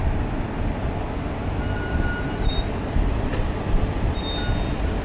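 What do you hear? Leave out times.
WAP-4 electric locomotive rolling slowly during shunting: a steady rumble.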